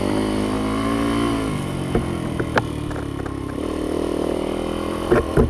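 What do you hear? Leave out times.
Yamaha YZ dirt bike engine being ridden.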